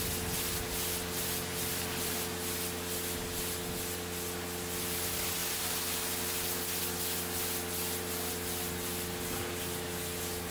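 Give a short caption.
Pressure washer lance spraying water, rinsing a driveway, over the steady hum of the pressure washer's engine and pump.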